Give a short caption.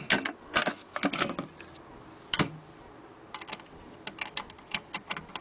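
Handling noise from the wooden sewing-machine case and its string tie.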